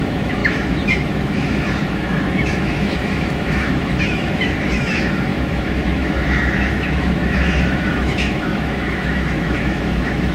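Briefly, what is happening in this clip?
A flock of crows calling, many short caws overlapping throughout, over a steady low background rumble.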